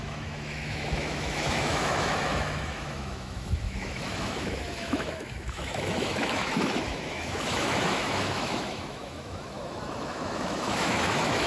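Small sea waves washing onto a pebbly beach, each wash swelling and fading about every three seconds, four in all, the loudest near the end.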